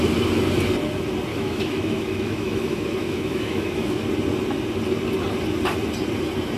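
Steady roar of the noodle stall's gas burner under a pot of boiling water, with a single short click about five and a half seconds in.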